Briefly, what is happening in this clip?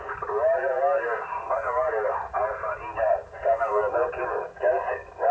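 A distant amateur station's voice answering over a transceiver's loudspeaker on the 10-meter band, thin and telephone-like over a steady hiss of band noise.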